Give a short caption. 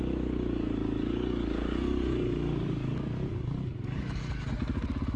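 Dirt bike engine running under way on rough singletrack, its note rising and falling continually with the throttle.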